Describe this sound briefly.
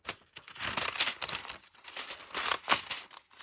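Paper from a window envelope being pulled apart, crinkled and torn by hand, in repeated bursts with short pauses between.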